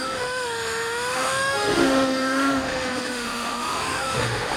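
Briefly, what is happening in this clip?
MSH Protos 700 Nitro radio-controlled helicopter in aerobatic flight: its nitro glow engine and spinning rotor, the engine note sweeping up and down in pitch again and again as it climbs, turns and passes.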